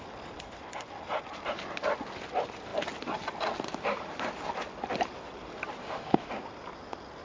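Chocolate Labrador retriever panting close by in short, uneven bursts, with rustling in dry fallen leaves; a single sharp click sounds near the end.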